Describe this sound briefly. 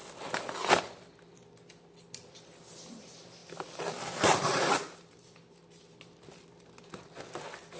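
Packaging being handled and opened by hand: irregular rustling, crinkling and clicks.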